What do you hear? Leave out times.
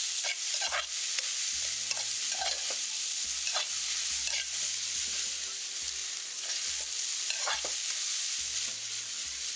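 Rice stir-fried with minced pork, egg and holy basil sizzling in a steel pan, stirred and scraped with a spatula and tossed, giving a steady sizzle with frequent short scrapes.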